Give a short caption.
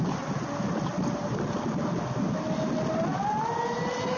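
Radio-controlled racing speedboats running flat out, their motors a high whine that rises in pitch late on.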